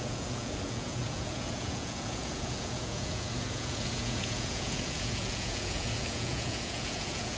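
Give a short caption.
Steady city background noise dominated by the low, even sound of road traffic, with no single distinct event.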